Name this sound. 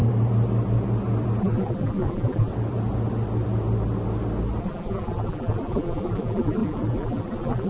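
machine hum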